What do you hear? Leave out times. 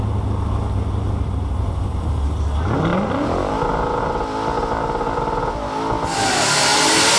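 LS1 5.7-litre V8 in a Holden HQ wagon idling steadily.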